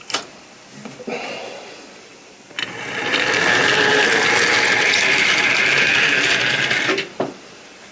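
A model railway train rolling past close by, its wheels rattling over the track with a small motor's whine. It builds up about two and a half seconds in and fades out about four seconds later, after a few faint clicks.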